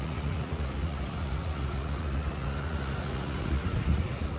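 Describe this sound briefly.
Street traffic: a steady low rumble of passing vehicles.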